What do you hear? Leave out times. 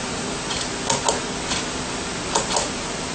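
Tap-tempo footswitch on a home-made footswitch box for a Line 6 POD 2.0, pressed by hand to set the tempo. Each press and release makes a pair of sharp clicks.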